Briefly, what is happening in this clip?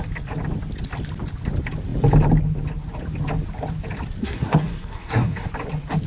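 Water lapping and splashing irregularly against a moving Clipper canoe's hull, with wind buffeting the microphone as a steady low rumble.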